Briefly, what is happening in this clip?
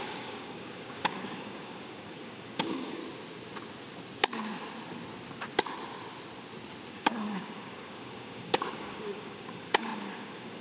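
Tennis rally on a grass court.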